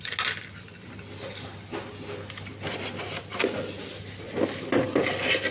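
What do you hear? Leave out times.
A small brush scrubbing caked dust out of a canister vacuum cleaner's plastic dust compartment: scraping and rubbing with irregular light knocks and clatter of plastic.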